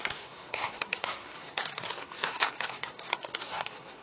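Paper rustling and crinkling as a sheet of glued book paper is handled and shifted by hand, with scattered light ticks and taps.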